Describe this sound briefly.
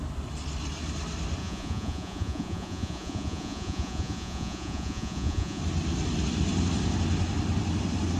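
Diesel locomotive of a New York & Atlantic Railway freight train running at a low, steady hum as it approaches, growing gradually louder.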